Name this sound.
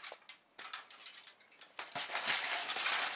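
aluminium foil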